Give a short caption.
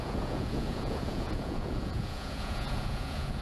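Evinrude 300 two-stroke outboard running at speed as the boat heads across open water, a steady engine drone with the rush of the wake, and heavy wind buffeting the microphone.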